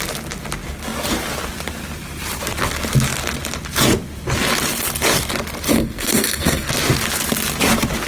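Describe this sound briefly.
Hands squeezing, poking and stretching a yellow slime, making irregular sharp clicks and pops from trapped air with a soft crackle in between.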